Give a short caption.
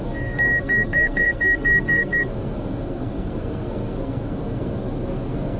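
Steady cabin drone of a Cessna Caravan's Pratt & Whitney PT6 turboprop on approach.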